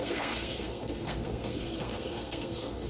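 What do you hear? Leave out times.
Sourdough grilled cheese frying in butter in a nonstick pan: a faint, steady sizzle with scattered small crackles and a few light clicks.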